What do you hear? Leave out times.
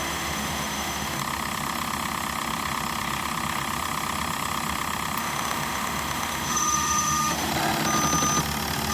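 Forklift engine running and shifting in pitch as it lifts and sets a pallet load.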